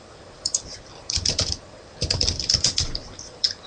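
Typing on a computer keyboard: a few short runs of key clicks as a word is entered.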